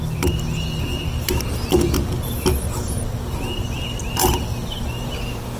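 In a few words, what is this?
fidget spinner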